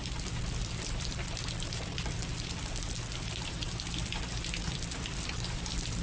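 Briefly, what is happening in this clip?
Steady rainfall, a dense hiss of many small drops landing, with a faint steady low hum underneath.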